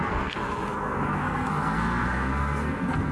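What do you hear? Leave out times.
Airbus A320 airliner on final approach, its jet engines rumbling as it closes in and passes, with low tones that glide in pitch for a stretch. Gusts of wind buffet the microphone.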